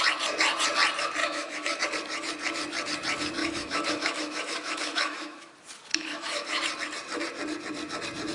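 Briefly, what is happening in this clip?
Nicholson fine-cut round chainsaw file rasping in quick back-and-forth strokes inside the eye of a steel hammer head clamped in a vise, with a steady ringing tone under the strokes.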